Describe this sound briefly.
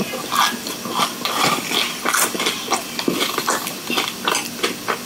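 A person chewing candy close to the microphone.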